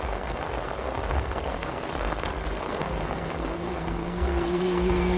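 Wind buffeting the microphone throughout. From about two and a half seconds in, a Simson 60cc two-stroke race moped approaches, its engine note rising in pitch and getting louder toward the end.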